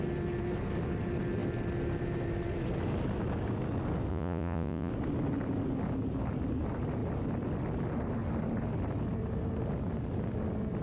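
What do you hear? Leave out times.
Kawasaki Ninja ZX-6R inline-four sport-bike engine under hard acceleration: its pitch climbs and drops back as it shifts through the gears several times, holds high at speed, eases off.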